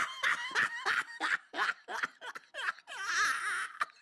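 Laughter: a quick run of short bursts, then one longer wavering high laugh that fades out just before the end.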